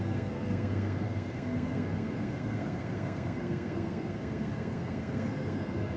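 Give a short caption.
Steady café room noise: an even low rumble with a faint, thin high-pitched tone running through it.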